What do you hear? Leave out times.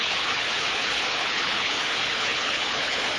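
Steady, even rushing hiss of floodwater.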